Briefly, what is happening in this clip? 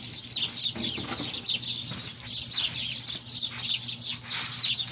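A flock of small birds chirping continuously, a dense high chatter of many quick calls, over a steady low hum.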